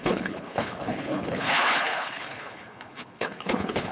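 Aerial firework shells bursting: two sharp bangs just after the start and a quick cluster of bangs near the end, with a hissing rush between them.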